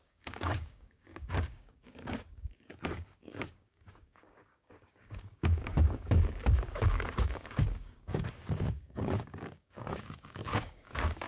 Walking up and down wooden steps with snow on them at different speeds.